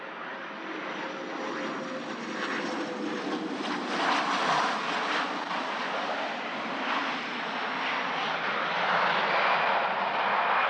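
Canadair Regional Jet CRJ-200's twin turbofans on arrival, a dense jet rush growing louder, with a fan whine that slowly drops in pitch and a high whine coming in later.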